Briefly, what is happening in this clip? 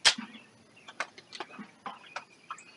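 Scattered light clicks, knocks and rustles of a pistol and gear being handled while the shooter resets between strings.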